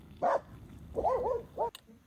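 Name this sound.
liquid pouring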